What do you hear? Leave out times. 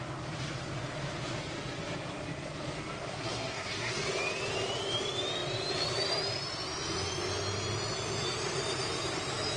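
Unlimited hydroplane's gas-turbine engine starting up on the trailer.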